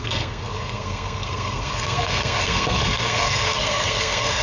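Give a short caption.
Chopped onions and minced garlic sizzling in hot oil in an open pressure cooker, stirred with a wooden spoon.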